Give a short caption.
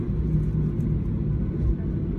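Cabin noise of a Boeing 737-800 taxiing: steady low rumble of its CFM56 engines at low thrust and the airframe rolling on the taxiway.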